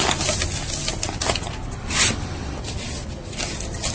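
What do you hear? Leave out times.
Dry, dusty cardboard being crushed and crumbled between the fingers: a dense, irregular crackling crunch, coming in spurts with a couple of brief lulls.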